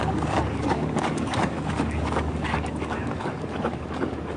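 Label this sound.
horse hooves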